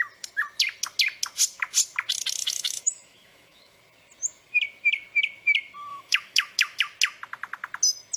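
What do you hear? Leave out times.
Nightingale singing.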